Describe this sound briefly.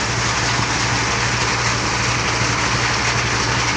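Motorised corn sheller running steadily, driven by belt from a small stationary engine: a steady engine hum under a continuous dense rattle of corn cobs being threshed and kernels spraying out.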